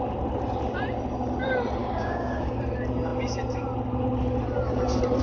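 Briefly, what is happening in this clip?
Steady road and engine noise heard from inside a car's cabin at highway speed, a low rumble with a faint steady hum, and faint indistinct voices.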